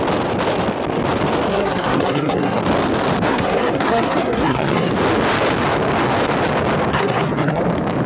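Loud, gusty gale-force wind buffeting the microphone, with the wash of waves breaking on a rocky shore beneath it.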